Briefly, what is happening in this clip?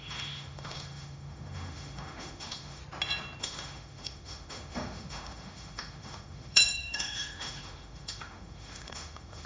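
Metal spoon clinking and scraping against a ceramic bowl while eating, in scattered light taps with a few ringing clinks.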